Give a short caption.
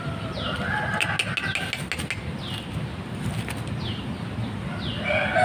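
Rooster clucking in soft, short calls a few times.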